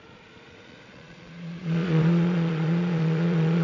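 A 3D-printed 195 mm electric ducted fan spinning up. About one and a half seconds in it rises quickly into a loud, steady hum with a rushing hiss of air, holding at 30% throttle.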